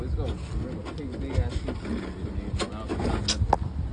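Indistinct background voices over a low rumble, with a few sharp clicks in the second half.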